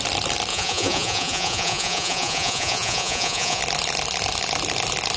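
Six-cylinder Gatling-style rotary Stirling engine running on its alcohol burner, its spinning cylinder cluster giving a steady fast rattle from the little ball bearings shuttling inside the cylinders.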